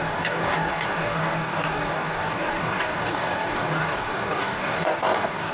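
Handling noise at a wall-mounted breaker and contactor panel, with a faint steady hum throughout. A couple of small clicks come early, then a few sharp clicks and knocks near the end.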